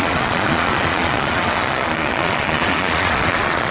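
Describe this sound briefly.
Small waves breaking and washing up onto a sandy beach, the surf swelling and fading in loudness, with some wind on the microphone.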